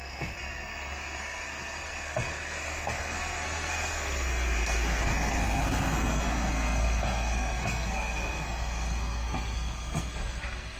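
Asa Coast Railway dual-mode vehicle (a minibus running on rail wheels) passing along a viaduct. Its wheels click over the rail joints in evenly spaced pairs. A low running rumble swells as it goes by, a little before the middle, and then fades as it moves away.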